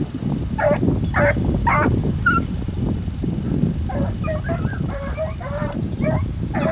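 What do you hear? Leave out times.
A pack of hare-hunting hounds baying in the distance, a fast, irregular run of short barks as they work a hare's scent trail.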